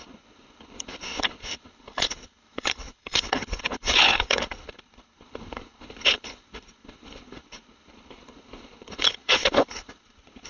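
Aluminum plate and a steel rule being handled on a wooden workbench: three sharp metallic clicks in quick succession about two and a half seconds in, a short scraping slide just after, and a brief clatter near the end.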